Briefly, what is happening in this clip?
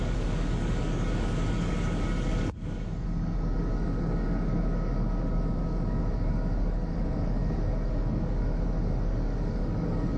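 Helicopter cabin noise in flight.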